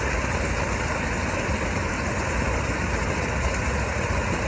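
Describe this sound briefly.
Steady, unchanging mechanical hum and hiss of a motor running continuously.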